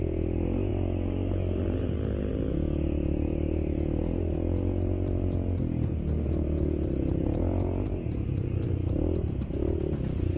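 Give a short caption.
Single-cylinder four-stroke dirt bike engine running under load off-road, the revs rising and falling with the throttle.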